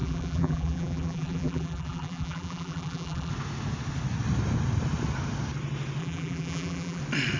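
Steady low drone of a tugboat's engine running, with wind buffeting the microphone. A short sharp noise comes near the end.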